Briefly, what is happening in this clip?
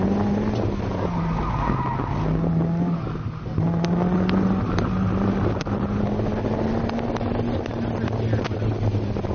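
Honda S2000's four-cylinder engine heard from inside the open-top car at speed on a track. The engine note climbs in pitch under acceleration and drops off repeatedly on lifts and downshifts, over steady wind and road noise.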